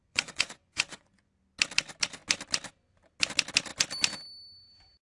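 Manual typewriter keys struck in several quick bursts, followed near the end by a bell ring that fades away.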